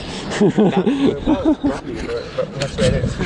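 A man talking and laughing, with a run of short chuckles about half a second in.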